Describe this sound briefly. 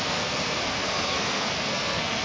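River in flood after torrential rain, its swollen current rushing steadily through large standing waves and whitewater.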